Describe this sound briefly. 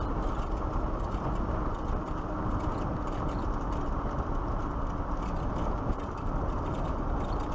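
Wind rushing over the microphone and tyre noise on asphalt from a Black Tea Bonfire X electric motorcycle being ridden along at speed.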